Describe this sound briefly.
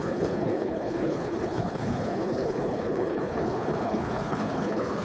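Electric double-deck intercity passenger train passing over a level crossing: its wheels clatter louder as it approaches.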